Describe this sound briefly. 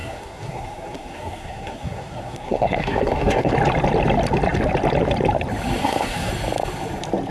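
Scuba regulator breathing heard underwater: a few breath cycles, with short hissing inhalations and longer stretches of rushing, bubbling exhaust bubbles.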